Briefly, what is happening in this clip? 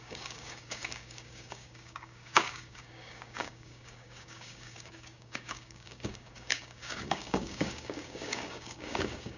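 Plastic packaging sleeve crinkling and rustling in irregular bursts with scattered sharp crackles, as a stick vacuum's extension tube wrapped in it is handled and lifted out of a cardboard box.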